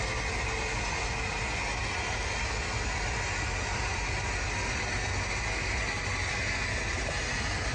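Power convertible top of a 1952 Ford Crestline Sunliner being raised: a steady mechanical hum with a low rumble and a faint whine.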